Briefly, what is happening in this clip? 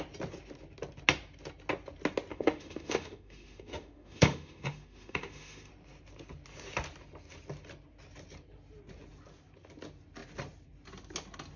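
Irregular clicks, crinkles and scrapes of a clear plastic acetate cake collar being handled and fitted against a metal baking tin, with a few sharper knocks.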